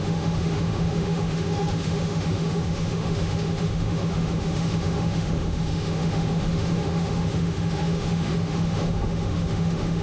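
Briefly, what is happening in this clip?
Tractor engine running steadily under the heavy draft of an in-line ripper working through corn stubble: a constant low drone with a few steady higher tones over it.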